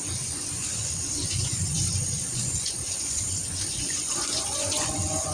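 Outdoor ambience after heavy rain: a steady wash of water-like noise under a continuous high, thin insect tone, with a faint pitched call about four seconds in.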